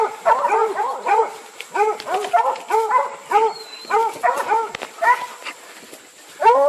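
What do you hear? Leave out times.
Bear hounds barking and baying in quick, repeated chop barks at a black bear they have caught up with.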